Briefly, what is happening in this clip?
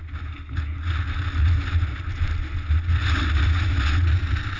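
A mountain bike rattling down a rocky, gravelly trail: tyres crunch over loose stone, with scattered knocks from the bike, under a heavy low wind rumble on the camera's microphone.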